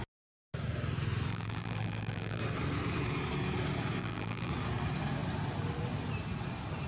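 Steady, loud outdoor rumble with no clear single event, of the kind made by road traffic or wind on the microphone. It cuts out completely for about half a second near the start.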